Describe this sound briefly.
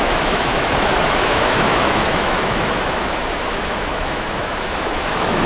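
Sea waves breaking and washing over a stony shore.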